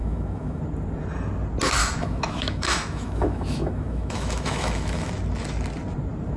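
A table knife clinks sharply against the dishes a few times as the pesto spreading ends and it is set down, then a plastic zipper bag of shredded cheese crinkles as it is picked up and handled.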